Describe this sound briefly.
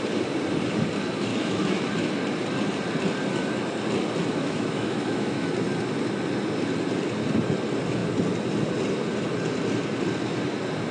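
HTC concrete floor grinder running steadily, its grinding head turning on a concrete slab during polished-concrete grinding.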